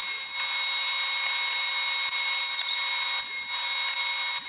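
SawStop table saw with a dado stack, faint, cutting dados in an oak board. It is heard as a steady high hiss that dips briefly twice near the end.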